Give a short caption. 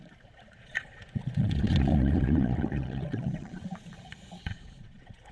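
Scuba regulator exhaust heard underwater.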